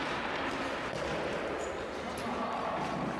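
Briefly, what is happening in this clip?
Futsal ball being kicked and bouncing on an indoor court: a few sharp knocks.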